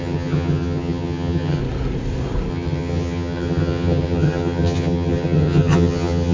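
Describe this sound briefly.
Empty coal train's cars rolling past, a steady low rumble heard from inside a car.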